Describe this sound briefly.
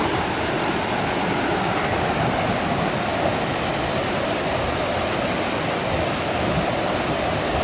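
Muddy, fast-flowing river rushing over rocks and small rapids: a steady, even wash of water that doesn't let up.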